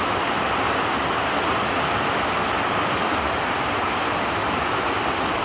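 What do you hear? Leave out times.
Shallow mountain stream rushing over rocks: a steady, even water noise.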